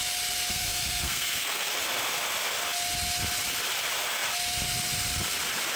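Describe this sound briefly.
Angle grinder running continuously and cutting notches bit by bit into thin sheet metal cut from a can. Its steady whine breaks off again and again as the disc is pressed into the metal.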